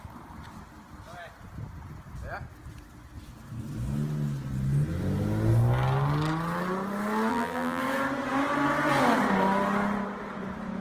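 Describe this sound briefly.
Lexus GS350's 3.5-litre V6 breathing through an aftermarket RES mid pipe and valved muffler: idling steadily.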